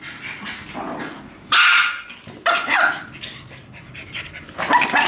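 Dogs barking during play, a few short barks in separate bursts, the loudest about one and a half seconds in.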